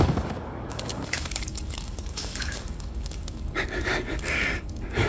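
Heavy breathing, a few loud breaths from about four seconds in, after faint scattered clicks and crackles.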